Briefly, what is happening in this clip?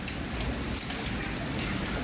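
Steady rain-like hiss and splatter of falling water.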